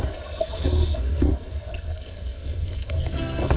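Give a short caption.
Scuba diver breathing through a Poseidon Cyklon 5000 regulator, heard underwater.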